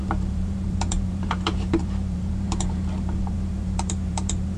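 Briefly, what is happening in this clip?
Irregular clicks of a computer mouse and keyboard being worked, sometimes several in quick succession, over a steady low electrical hum.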